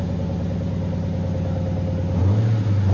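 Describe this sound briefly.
2011 Dodge Charger R/T's 5.7-litre HEMI V8 starting through a dual exhaust with Flowmaster Flow FX mufflers and the resonators deleted. It fires with a loud flare and settles into a steady idle.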